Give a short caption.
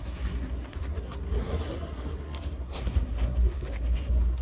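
Low steady rumble with scattered light clicks and knocks: workshop background noise and the handling noise of a handheld phone being moved around under a car on a lift.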